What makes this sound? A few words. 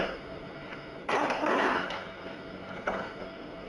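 hand tools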